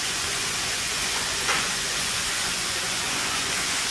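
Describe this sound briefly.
Robotic resistance spot welding on a car body: about a dozen short, sharp cracks at irregular gaps as the weld guns fire, over a steady hiss of the factory.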